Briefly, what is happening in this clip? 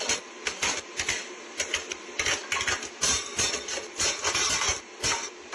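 Dense, rapid clatter and knocking of tin cans and containers being handled and set onto wire pantry shelves, over a steady hiss.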